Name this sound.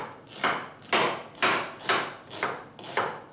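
knife chopping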